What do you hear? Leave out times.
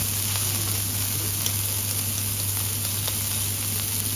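Wagyu steaks sizzling on a teppanyaki iron griddle, a steady hiss of frying.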